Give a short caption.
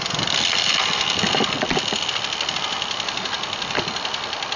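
A bicycle being ridden on pavement.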